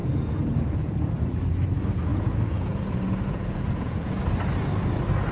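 A van and trucks driving past with their engines running: a steady low engine sound with road noise.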